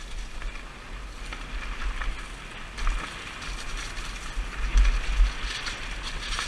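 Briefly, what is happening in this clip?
Mountain bike riding down a rough dirt and rock trail: the tyres crunch and skid over stones and dry leaves.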